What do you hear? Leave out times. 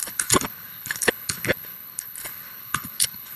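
Typing on a computer keyboard.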